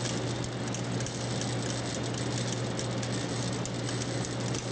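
Vibratory feeder of an optical grain sorter running with a steady low hum while red wheat kernels trickle through it, making light, irregular ticking and rattling.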